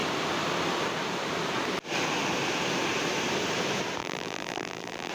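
Loud rushing river water, a steady even roar, with a brief dropout about two seconds in.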